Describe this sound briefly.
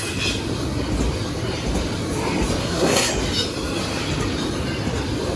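Double-stack intermodal freight train's well cars rolling past close by.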